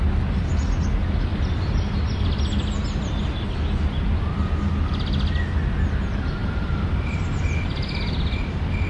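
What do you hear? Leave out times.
Several birds calling in short chirps and trills over a steady rushing background noise.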